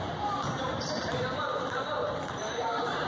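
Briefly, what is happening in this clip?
Basketball bouncing on a hardwood gym floor during play, under the shouts of players and spectators.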